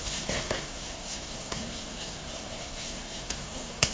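Wooden spatula stirring and scraping shredded leeks and carrots in a non-stick wok, with soft scattered taps and one sharper knock about four seconds in, over a faint sizzle.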